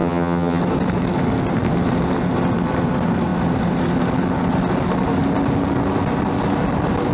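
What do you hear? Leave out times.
A vehicle engine running steadily at travelling speed, its pitch drifting only slightly.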